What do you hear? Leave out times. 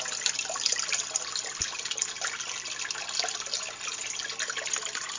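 A steady stream of water splashing into a turtle tank's water, a continuous high hiss that runs on without a break. A faint steady low hum sits underneath.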